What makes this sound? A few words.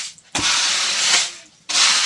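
scraping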